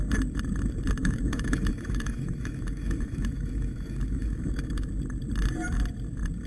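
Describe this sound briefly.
Mountain bike riding over a dirt singletrack, heard from the moving bike: a steady low rumble of wind and tyres, with scattered clicks and knocks as it goes over bumps.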